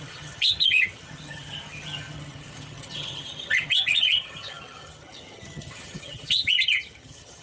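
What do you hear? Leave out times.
Red-whiskered bulbul singing.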